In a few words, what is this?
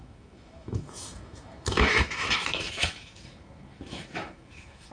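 banknote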